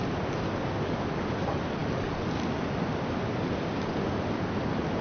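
Steady winter wind rushing evenly, with a few faint high ticks in the first second.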